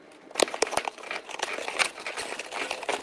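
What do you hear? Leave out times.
Cardboard box being opened by hand: flaps pulled apart and packing tape torn, with crinkling and scraping of cardboard and a few sharp cracks.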